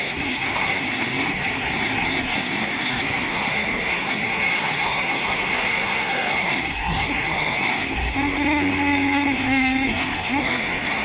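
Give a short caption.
Sprint car's V8 engine heard from on board, running hard and loud on the throttle. Its pitch rises and falls as the driver lifts and gets back on the power, with brief dips a few times.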